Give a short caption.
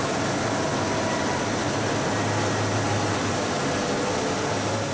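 Steady machine noise of a running plastic extrusion and die face pelletizing line.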